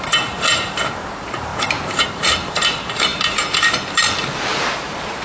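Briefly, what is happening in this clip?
Runs of rapid ratcheting clicks as the screw of a valve spring compressor is turned on a Toyota 3S-FE cylinder head, compressing a valve spring to free the valve keepers, with a couple of louder knocks from the tool on the head.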